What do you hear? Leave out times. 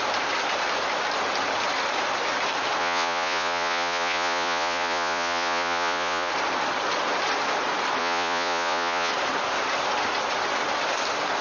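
Steady heavy rain: a dense, even hiss of falling drops with many small separate taps.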